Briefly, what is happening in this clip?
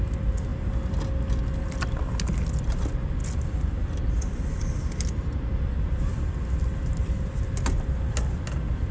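Scattered small clicks and light metallic rattles of fishing tackle being handled, over a steady low rumble.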